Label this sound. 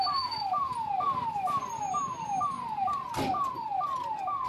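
siren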